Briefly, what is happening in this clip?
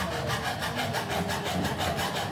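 Hacksaw cutting through a wooden plank, worked back and forth in quick, even strokes.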